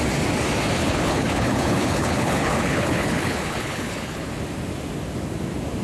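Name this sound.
ocean waves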